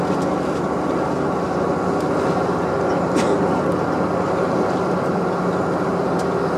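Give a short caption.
A boat's engine running with a steady hum.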